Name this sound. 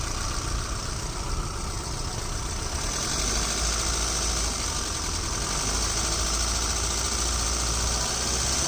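car engine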